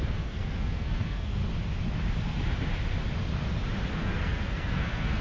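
Wind buffeting the microphone in a steady low rumble, over the continuous wash of ocean surf breaking on a sandy beach.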